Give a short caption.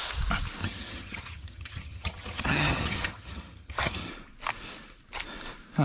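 Footsteps with a scatter of knocks, scrapes and rustles as pieces of wood are set down to make a footing on wet ground.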